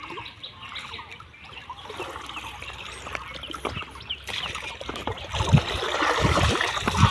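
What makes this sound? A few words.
fowl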